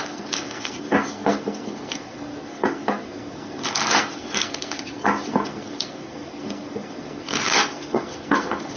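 A deck of reading cards being shuffled by hand: irregular soft slaps and swishes of the cards, the louder ones about three and a half and seven and a half seconds in.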